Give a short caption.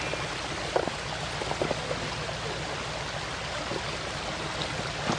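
V8 off-road 4x4 engine idling low under a steady rushing hiss, with a few sharp knocks.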